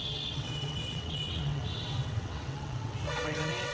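Vehicle horns honking over a steady low traffic hum: short high-pitched toots at the start and again about one and a half seconds in, then a longer, fuller horn blast near the end.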